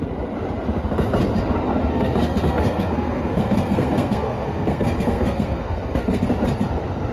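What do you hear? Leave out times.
E231-series 1000 and E233-series 3000 commuter electric train accelerating past, its wheels clattering rhythmically over the rail joints.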